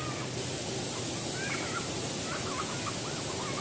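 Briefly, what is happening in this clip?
Small forest stream cascading over boulders into a pool, a steady rushing hiss.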